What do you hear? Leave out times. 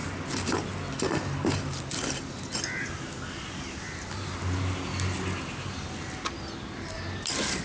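Small metal hand rake and fingers digging through dry, twiggy soil.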